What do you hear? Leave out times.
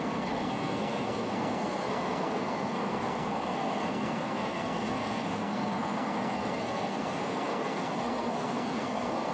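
A freight train passing close by.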